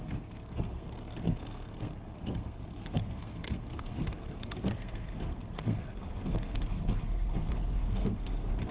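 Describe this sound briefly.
Rain hitting a car's roof and windshield, with separate drops heard as sharp taps over a low, steady rumble.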